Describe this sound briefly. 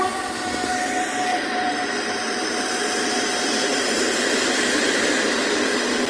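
Electric passenger trains moving through a station.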